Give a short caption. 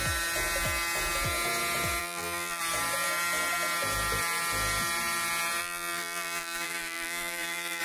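Aero 35 glow-plug two-stroke axial (horizontal-piston) model airplane engine running steadily at high speed with a buzzing note.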